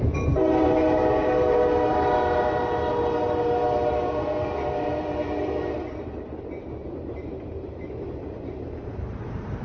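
A locomotive air horn blows one long chord for about five seconds, starting about half a second in, over the low rumble of a passing train. After the horn stops, the train's rumble goes on more quietly.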